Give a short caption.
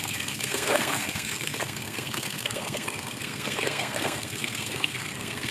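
A stream of water pouring steadily through a gap in a mud bank and splashing down into a woven bamboo basket full of small fish.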